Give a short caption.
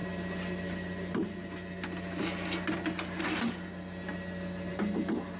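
Irregular clicks and knocks of plastic parts being handled inside an OGO composting toilet's chamber, over a steady low hum.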